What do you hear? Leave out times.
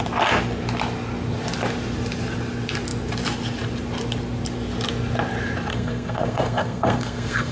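A package being worked open by hand.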